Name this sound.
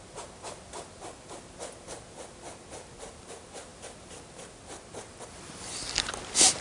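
paintbrush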